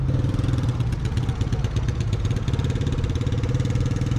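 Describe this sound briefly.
Small engine running steadily at an even, low speed close by, with a fast, even firing beat.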